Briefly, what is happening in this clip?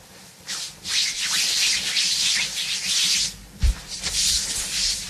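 Hands rubbing over a bare foot in a reflexology massage, two long stretches of soft, high-pitched rubbing, picked up close by binaural microphones. A few light clicks and taps come before the rubbing starts.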